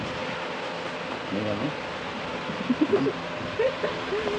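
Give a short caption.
A hen making a series of short, low clucking calls, bunched in a few runs, with a few sharp taps among them.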